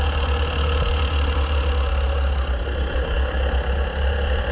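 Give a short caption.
Racing kart's engine running hard, heard up close from the kart itself, its note rising and falling slightly between corners and straights over a heavy low rumble.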